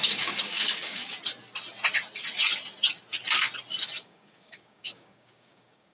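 Paper rustling and crinkling as collage cut-outs and printed sheets are handled, a quick run of crisp short rustles that dies away about three and a half seconds in, followed by a couple of faint ticks.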